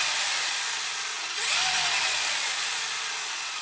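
Traxxas Velineon brushless motor in an RC truck, spinning up through its spur gear and transmission with a loud grinding whine. It revs up again about one and a half seconds in and starts winding down near the end. The owner is pretty sure the noise is a bad bearing in the brand-new motor.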